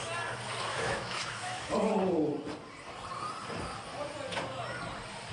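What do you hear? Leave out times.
Several 1/10-scale electric stadium trucks with 13.5-turn brushless motors racing on an indoor carpet track. A busy, continuous mix of motor whine and tyre noise runs throughout, broken by frequent short clicks and knocks from landings and hits.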